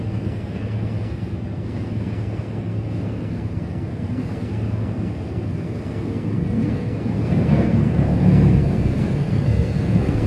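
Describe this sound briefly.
Ferry's engine running steadily with a low hum, under rushing water and wind.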